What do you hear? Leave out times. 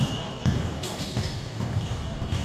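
Many basketballs being dribbled at once on an indoor court, their bounces overlapping into a constant patter. Short, high sneaker squeaks rise above it now and then.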